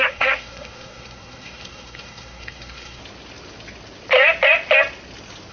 Green House Hostel, Puli Township - Frog calls
Frog calls
Zoom H2n MS+XY